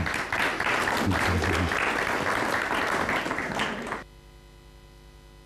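Congregation applauding, a dense patter of many hands clapping for about four and a half seconds, then stopping abruptly.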